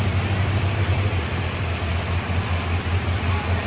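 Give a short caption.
Diesel engine of a Case IH Magnum-bodied 4.1 Limited Pro Stock pulling tractor idling steadily while it warms up, with a deep, even hum.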